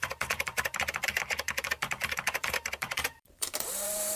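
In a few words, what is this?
keyboard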